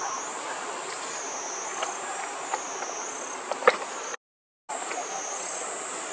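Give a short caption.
Insect chorus.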